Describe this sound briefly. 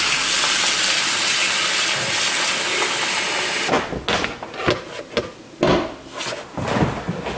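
Kitchen faucet running a steady stream of water into a glass bowl of diced potatoes and carrots, filling it to cover them.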